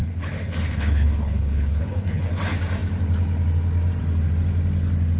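Small construction-machine engine running at a steady idle, a low even hum, with a couple of faint knocks about a half and two and a half seconds in.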